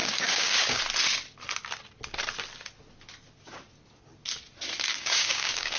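Crinkling of a strip of small clear plastic bags holding diamond painting drills as it is handled and laid down: rustling for about the first second and a half, a quieter stretch with a few small ticks, then crinkling again from about four and a half seconds in as the bags are picked up.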